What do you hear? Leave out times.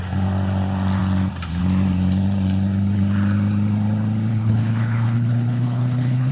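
A rally car's engine at full throttle on a gravel stage, growing louder as it closes in. It passes close, loudest with a rush of gravel and tyre noise, and its pitch falls as it goes by. After a sudden change a rally car's engine runs on steadily.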